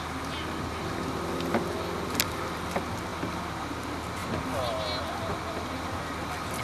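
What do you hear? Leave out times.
A parked party bus's engine idling with a steady low hum, with people's voices faintly in the background.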